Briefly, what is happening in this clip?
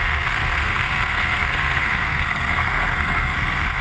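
Motorcycle cruising at steady speed on the open road: constant wind rush on the bike-mounted camera's microphone, with engine and road noise underneath.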